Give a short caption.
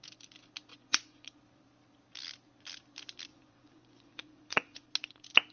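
Irregular sharp clicks and snaps of VESSEL ratcheting screwdriver parts as the detachable ratchet heads and handles are pulled apart and pushed back together.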